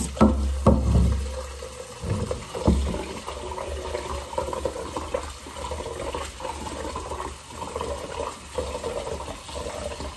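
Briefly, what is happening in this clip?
Tap water running into an aluminium pot in a stainless steel sink as glutinous rice is washed in it by hand, the water sloshing in a regular rhythm.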